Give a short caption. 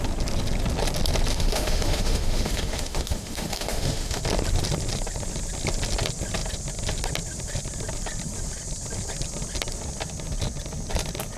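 Mountain bike ridden fast along dirt singletrack: wind rumbling on the camera's microphone, with the bike rattling and clicking over bumps in the trail.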